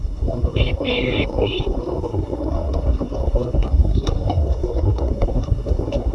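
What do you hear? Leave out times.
Steady low rumble of microphone handling noise from a hand-held recording.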